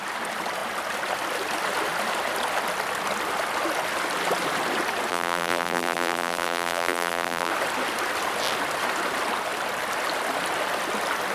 Stoumont, Belgium - Surface movement
Water sounds from the Amblève river running near Stoumont, in the Ardennes, Belgium.
Liège, Wallonie, België / Belgique / Belgien